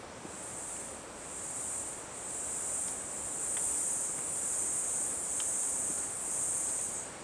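A high-pitched insect buzzing trill in long, swelling pulses of one to two seconds, with short gaps between them.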